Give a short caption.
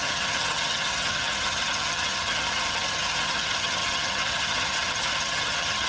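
Small engine fuelled with propane through a GEET fuel processor, running steadily at about 3,600 rpm.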